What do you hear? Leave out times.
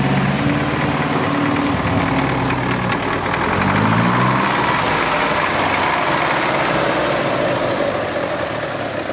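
Off-road vehicle engines running and revving.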